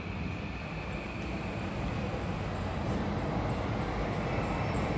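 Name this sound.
vehicle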